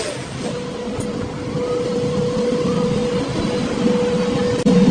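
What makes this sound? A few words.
motor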